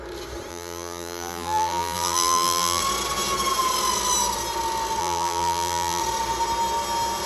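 Supermicro server power-supply fans spinning up once the unit gets mains power, starting about one and a half seconds in: a rush of fan noise with a whine that rises, peaks and settles into a steady high-pitched tone. One of the power-supply fans sounds absolutely terrible, a squeal the owner puts down to a bad fan.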